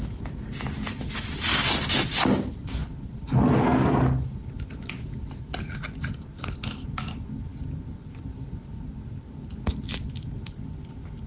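Handling noise of a gold mesh-bracelet wristwatch being slid off its padded cushion. There is a rustling scrape ending in a sharp click about two seconds in, then a louder, longer rustling scrape a second later. After that come scattered light clicks and rustles of the metal mesh bracelet and its paper tag.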